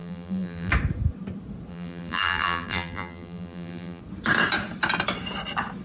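Frying pan clinking and knocking against metal as it is handled and tilted to pour off excess oil: a pair of sharp clinks about two seconds in, then a quick run of louder clinks and knocks from about four seconds in.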